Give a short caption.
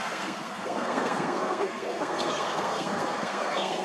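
Wind and water ambience by open water.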